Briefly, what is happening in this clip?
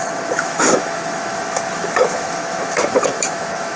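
Scattered light clicks and taps as a small screwdriver and hands work at a plastic bill-acceptor cashbox.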